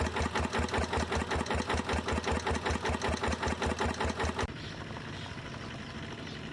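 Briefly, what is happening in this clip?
Kubota RT140 power tiller's single-cylinder diesel engine running close up, with a steady, even beat of firing pulses.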